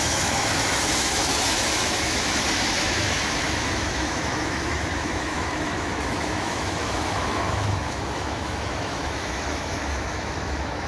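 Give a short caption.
Steady wash of rain and road traffic on a wet street, with a deep low rumble throughout.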